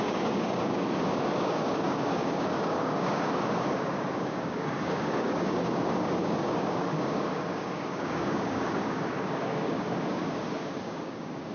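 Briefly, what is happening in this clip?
Ocean surf breaking and washing up onto a sandy beach.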